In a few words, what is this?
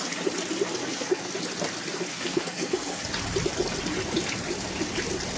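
boat motor; water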